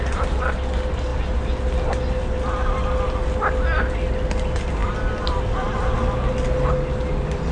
Moorlinse, Buch, Berlin - S-Bahn, frogs, geese
after the rain at Moorlinse pond, frogs and geese, a S-Bahn passing by, distant traffic noise from the Autobahn
(SD702, Audio Technica BP4025)